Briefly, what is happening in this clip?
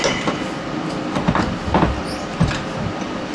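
Small metal clicks and taps from carburetor parts being fitted and turned by hand on a Rochester carburetor.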